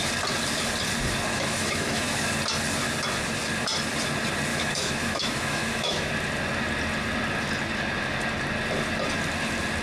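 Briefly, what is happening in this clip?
Garlic and chili sizzling in oil in a steel wok, with a metal ladle clicking and scraping against the pan as it stirs.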